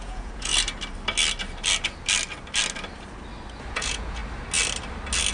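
Socket ratchet wrench clicking in about ten short bursts, with a pause near the middle, as bolts holding a motorcycle's stock front fender on the fork legs are undone.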